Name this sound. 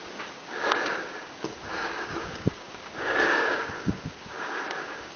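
breathing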